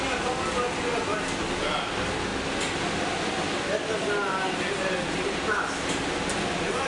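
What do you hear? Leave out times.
Cabin sound of a New Flyer XN40 Xcelsior CNG city bus.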